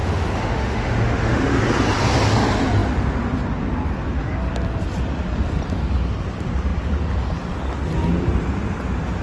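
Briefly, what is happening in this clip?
Road traffic: cars passing close by one after another in a steady rumble.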